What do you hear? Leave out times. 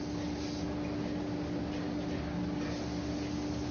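Compressed-air spray gun hissing as it sprays paint, over a loud steady machine hum.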